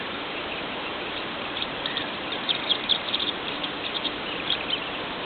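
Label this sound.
bird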